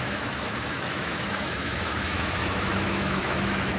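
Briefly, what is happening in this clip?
Force Gurkha's diesel engine humming steadily while driving, heard from inside the cabin with road and wind noise, and a few light knocks.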